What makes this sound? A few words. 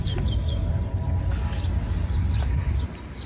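bird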